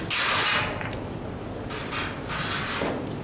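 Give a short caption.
Carom billiard balls in play after a stroke: a series of sharp clacks and duller knocks as the balls strike each other and the cushions.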